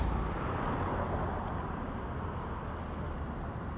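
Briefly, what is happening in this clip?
Loaded log truck's diesel engine running as it drives past.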